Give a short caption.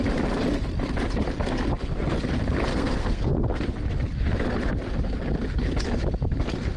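Wind buffeting the microphone of a mountain bike ridden down a trail, mixed with tyre noise and frequent rattles and knocks from the bike over rough ground.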